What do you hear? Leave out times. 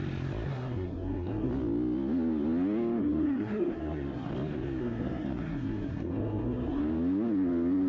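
KTM dirt bike engine revving up and down over and over as the bike is ridden around a motocross track, its pitch rising and falling with throttle and gear changes, heard from the rider's helmet.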